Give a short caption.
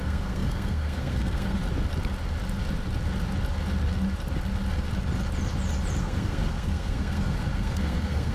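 Steady low rumble of wind buffeting a bike-mounted GoPro's microphone while riding, mixed with bicycle tyres rolling on asphalt.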